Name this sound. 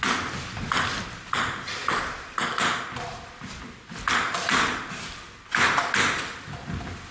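table tennis ball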